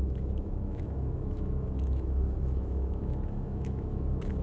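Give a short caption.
Wind buffeting the microphone as a steady low rumble.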